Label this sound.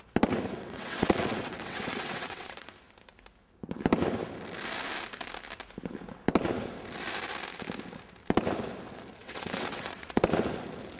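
firework cake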